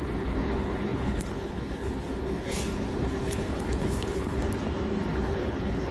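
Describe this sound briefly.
Steady low rumble and hum of a moving vehicle, with a few faint clicks.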